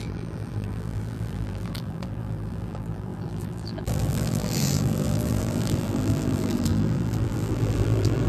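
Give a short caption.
Car interior road noise: a steady low rumble of engine and tyres heard from inside the passenger cabin while driving.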